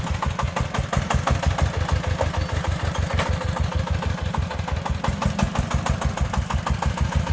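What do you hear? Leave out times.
Single-cylinder diesel engine of a công nông farm dump truck chugging steadily at low revs.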